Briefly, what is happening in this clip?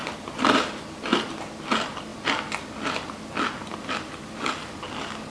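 A close-up bite into a jalapeño stuffed with cream cheese and crunchy Takis chips.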